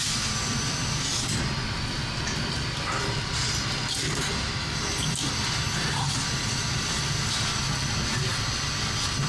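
A knife working along a salmon trout fillet on a plastic cutting board, with scattered short knocks and scrapes of the blade against the board and the sharpest knock just before the end, over a steady low background hum.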